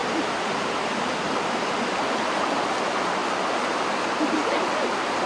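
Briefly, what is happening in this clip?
Steady rush of flowing stream water over rocks.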